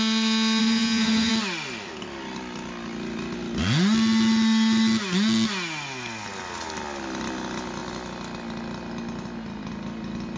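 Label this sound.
chainsaw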